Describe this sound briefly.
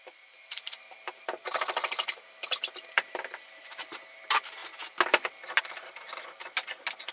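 One-handed quick-release bar clamps ratcheting tight in runs of quick clicks, with knocks and rattles from handling the glued-up log box and clamps in a bench vise.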